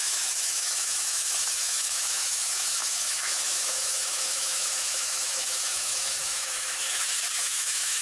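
Marinated beef flank steak sizzling in hot oil in a grill pan, a steady hiss that grows a little louder near the end as the steaks are turned over with tongs.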